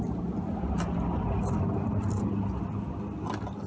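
Traffic passing outside, heard from inside a parked car: a low rumble that swells in the middle and fades. A few light clicks come from a plastic fork in a foam takeout box.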